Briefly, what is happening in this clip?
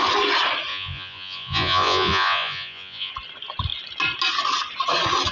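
A slotted metal spoon stirring a simmering mutton and potato curry in an aluminium pot.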